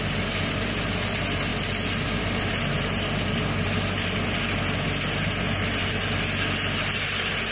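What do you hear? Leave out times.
ODB 650 trailer-mounted leaf vacuum running steadily under load, its engine drone mixed with the rush of air and leaves through the intake hose and blower.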